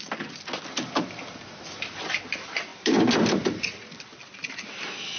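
Toy cars clattering and knocking together on a bed tray, with small clicks throughout and one loud crash-like burst of rough noise about three seconds in.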